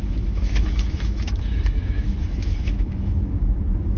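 Steady low rumble of a running vehicle, with a few light clicks and taps in the first second and a half.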